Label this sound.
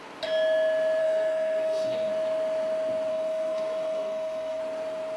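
bell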